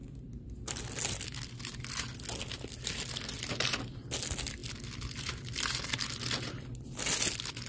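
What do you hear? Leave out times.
Plastic microwave popcorn packets crinkling as they are handled and pushed one by one into a snack vending machine's spiral coil.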